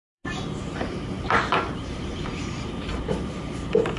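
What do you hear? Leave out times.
Small plastic doll pieces handled on a tabletop: a handful of light clicks and taps over faint room tone with a thin steady whine.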